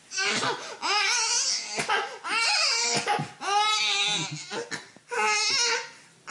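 Young baby squealing and half-crying, half-laughing in a string of about five short, high-pitched bursts while being held up and played with.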